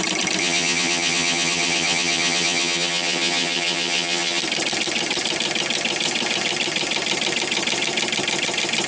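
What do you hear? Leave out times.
Wilesco D430 live steam model engine running at speed, a rapid, even mechanical beat from its small steam cylinder and spinning flywheels.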